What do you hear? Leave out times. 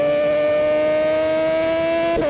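Suzuki GSX-R 1000 inline-four engine running at a steady cruise. Its note rises and falls slowly over long stretches, with several abrupt steps in pitch along the way.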